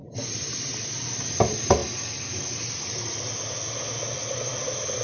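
Tap water running steadily into a stainless steel pot in a sink, starting just after the beginning, with two light knocks of metal about one and a half seconds in.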